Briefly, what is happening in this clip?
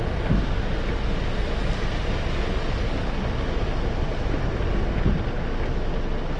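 Steady rain and road noise heard inside a car: rain on the windscreen and body over a low rumble of the car and traffic, with a few faint ticks.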